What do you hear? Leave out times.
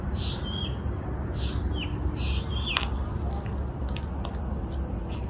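Crickets chirping in a steady, high trill.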